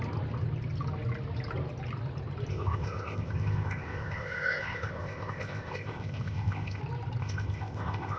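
Water trickling and splashing steadily into a small fish pond over a constant low hum. About four seconds in comes a brief high-pitched call, the loudest moment.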